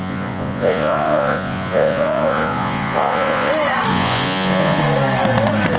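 Demolition derby cars' engines running at idle under loud shouting voices; about three and a half seconds in, one engine revs up and drops back down.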